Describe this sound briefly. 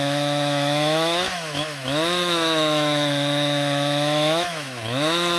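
Husqvarna 395XP two-stroke chainsaw at full throttle, ripping a log lengthwise into a plank.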